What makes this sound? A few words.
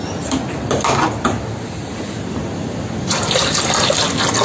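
pouring liquid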